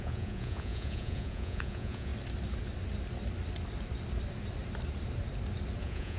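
A high chirping call repeated rapidly, about four times a second, over a steady low outdoor rumble.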